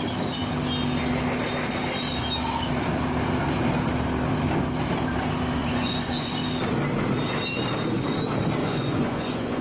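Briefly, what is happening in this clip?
Tracked demolition excavator's diesel engine running steadily while its grab works steel tram rails out of the street.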